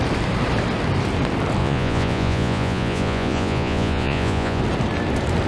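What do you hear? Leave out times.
Steady hiss of rain and wet traffic on a city street.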